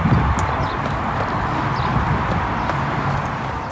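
Footsteps of several people walking on a concrete sidewalk, with a steady rushing noise behind them.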